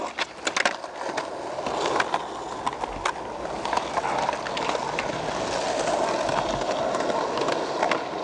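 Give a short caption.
Skateboard wheels rolling over rough concrete, with repeated sharp clacks of the board striking the ground as the skaters pop and land tricks.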